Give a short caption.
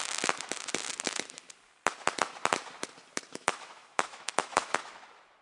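Royal Class 'The Viking' 70-shot small-calibre firework cake firing its tubes in quick succession.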